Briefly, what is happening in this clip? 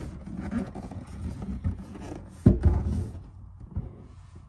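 Cardboard shoe box handled on a wooden bench and its lid worked off: scrapes, taps and knocks in bursts with quiet gaps between.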